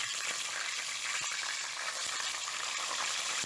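Whole galunggong (round scad) frying in hot oil in a metal wok: a steady sizzle. Two light taps come through it, about a second in and near the end.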